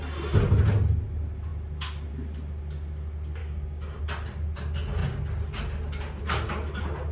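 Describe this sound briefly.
A room door being opened and shut.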